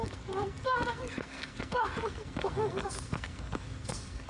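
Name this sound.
footsteps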